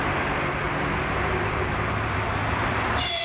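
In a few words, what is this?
freight train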